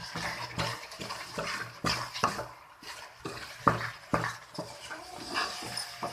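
Wooden spatula stirring and scraping a thick, wet carrot paste in a steel kadhai, with irregular soft scrapes and knocks against the pan. The carrot is being cooked down with sugar to dry out its water.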